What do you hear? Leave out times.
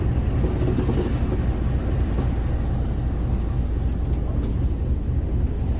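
Pakistan Railways RGE-20 diesel-electric locomotive 5104 running, heard from on board as it backs along the track: a steady heavy rumble of the engine and wheels on rail. A few thin, high wheel squeals come through on the curve.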